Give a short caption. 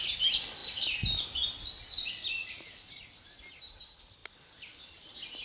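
Birds singing: many short, high chirps and trills overlapping without a break, with a few soft low thumps.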